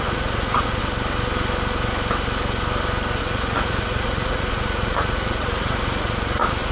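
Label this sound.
clicks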